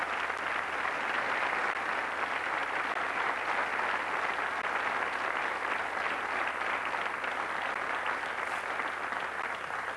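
Studio audience applauding steadily, the clapping dying down near the end.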